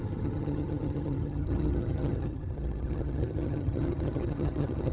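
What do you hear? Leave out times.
Sport motorcycle engine heard from the bike itself, idling with an even beat.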